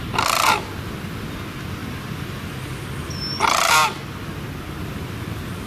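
Sandhill crane calling: two loud rattling calls of about half a second each, about three seconds apart.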